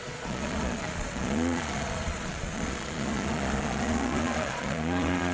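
Lada Niva's engine revving up and down as the 4x4 crawls through soft sand, with a rise in pitch about a second in and another near the end.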